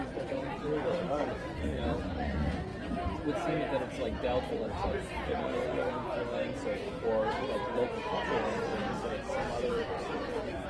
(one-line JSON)
{"title": "neoscenes: folk band at the Artisan", "latitude": "38.95", "longitude": "-92.33", "altitude": "230", "timezone": "GMT+1"}